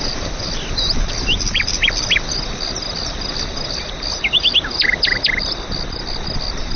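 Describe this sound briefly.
Woodland birds calling and singing.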